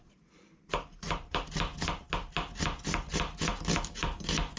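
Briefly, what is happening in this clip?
Kitchen knife cutting an onion on a cutting board.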